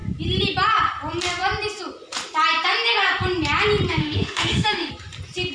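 Girls' voices speaking dialogue, with a few sharp clicks in between.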